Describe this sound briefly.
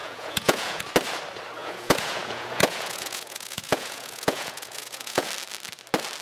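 A 'Crescendo' 1.3G consumer firework cake firing shot after shot.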